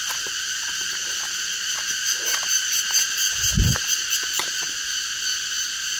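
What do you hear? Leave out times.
Steady forest insect chorus: several high, unbroken tones held at once.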